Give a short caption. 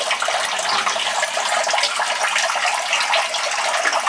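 Turtle tank filter running, its outflow pouring and splashing steadily into the water.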